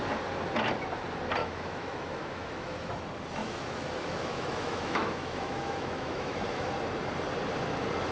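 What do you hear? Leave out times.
Hydraulic excavator's diesel engine and hydraulics running hard while it digs and loads soil, a steady drone with a faint whine, broken by a few sharp knocks.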